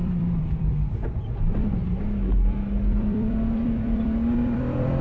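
Datsun 240Z rally car's straight-six engine heard from inside the cabin: the revs fall as the car slows for a tight corner, then pick up and climb steadily as it accelerates out. A dull thud is heard about two seconds in.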